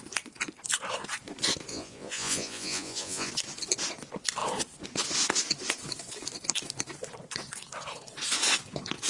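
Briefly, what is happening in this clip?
Chewing and mouth sounds of a person eating whipped-cream sponge cake, with many short smacks and clicks throughout.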